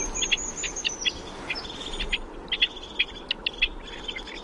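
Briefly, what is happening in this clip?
Rock partridge calling: runs of quickly repeated short notes.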